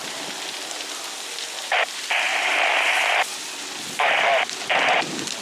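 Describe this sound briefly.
Fire hose nozzle opened and shut in several short bursts, its water stream hissing and spattering onto smouldering brush, over a steady low hiss.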